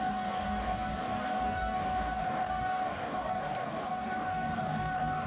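Intermodal container freight train rolling past, wagons running over the rails in a steady rumble with a steady whine above it.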